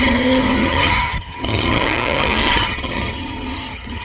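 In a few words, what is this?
motorcycle engine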